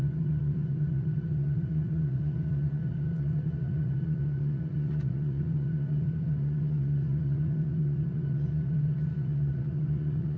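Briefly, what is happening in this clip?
Steady cabin hum inside a Boeing 737-800 on the ground, its CFM56-7B engines at idle, with a low drone and a few steady tones above it. There is no throttle-up or change in pitch.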